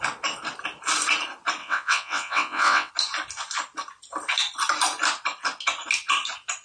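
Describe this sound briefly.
Close-miked mukbang eating sounds of wet food being stirred and mixed in a bowl of loach soup with chopsticks: many quick, wet clicking and crackling sounds.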